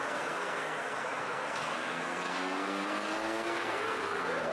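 Street traffic noise with an articulated city bus pulling away. From about two seconds in, its engine pitch rises steadily as it accelerates, then jumps up and starts to fall near the end.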